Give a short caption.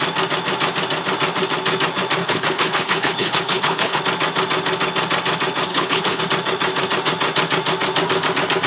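CNY E900 computerized embroidery machine stitching a design: a rapid, even clatter of needle strokes over a steady motor hum.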